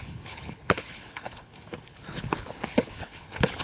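Basketball game play: irregular thumps of a basketball bouncing on the court, mixed with players' running footsteps.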